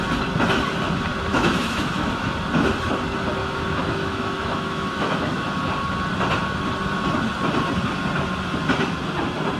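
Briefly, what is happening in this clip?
Toyama Chihō Railway electric train running along jointed track, heard from inside the front cab: a steady running rumble with a faint steady whine and irregular clacks of the wheels over rail joints.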